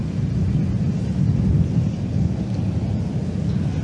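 Steady low rumble of outdoor course ambience on a golf broadcast's microphone, without clear strikes or voices.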